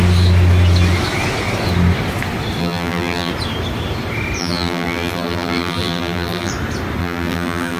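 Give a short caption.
Steady low rumble of distant road traffic.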